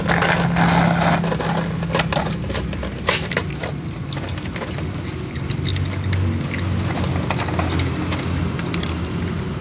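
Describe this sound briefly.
Several cats crunching dry kibble at close range, a run of small crackly clicks over a steady low rumble.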